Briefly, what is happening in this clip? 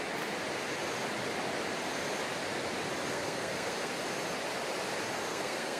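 Steady rushing noise of choppy sea water and wind, even throughout.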